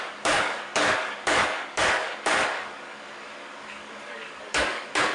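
Hammer blows on a go-kart's front spindle, driving it down to reduce excessive camber: six strikes about two a second, a pause, then two more near the end.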